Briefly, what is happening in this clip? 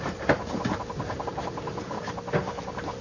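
Mother dog working over her newborn puppies with her mouth: a fast, even train of small wet clicks from licking and panting.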